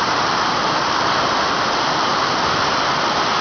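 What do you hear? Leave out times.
Waterfall: the steady rush of falling water.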